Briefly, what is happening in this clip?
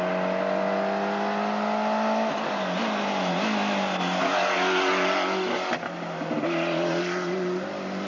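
Rally cars driven hard, one after the other. Each engine note climbs and drops repeatedly as the driver changes gear and lifts.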